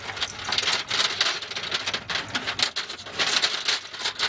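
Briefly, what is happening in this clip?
Belt of linked machine-gun cartridges rattling and clinking as it is handled and fed in: a dense, irregular run of metallic clicks.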